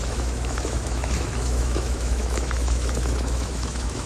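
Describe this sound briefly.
Heavy rain falling on wet pavement and puddles, an even hiss with scattered small drop ticks over a low steady rumble.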